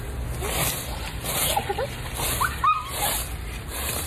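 Fan-shaped leaf rake scratching across grass and yard debris in repeated strokes, about one a second.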